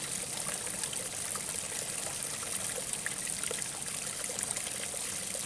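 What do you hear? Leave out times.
Water trickling steadily.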